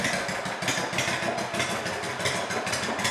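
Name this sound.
motorcycle engine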